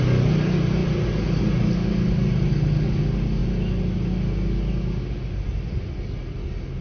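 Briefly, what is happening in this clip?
A motor vehicle passing by.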